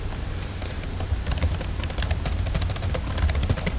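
Computer keyboard typing: a quick, uneven run of light key clicks as a line of code is typed.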